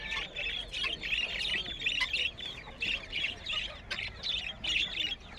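Caged flock of budgerigars chattering: many quick, overlapping high chirps and warbles.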